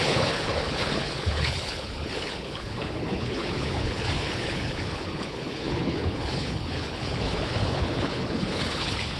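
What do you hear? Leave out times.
Sea waves washing against a granite breakwater, swelling and falling away several times, with wind buffeting the microphone in a steady low rumble.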